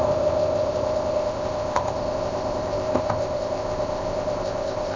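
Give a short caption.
Steady electrical hum and hiss, with four faint clicks spread through it.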